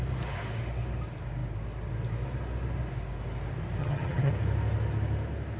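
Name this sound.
truck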